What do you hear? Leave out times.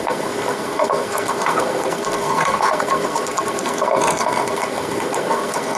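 Knife cutting and scraping cured expanding foam away from corrugated roofing-metal fins: faint, irregular scratches and small clicks over a steady faint hum.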